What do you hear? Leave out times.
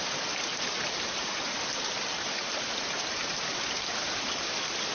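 Thin waterfall spattering and dripping down a rock face, a steady rain-like patter; the fall carries a little water only because of recent rain.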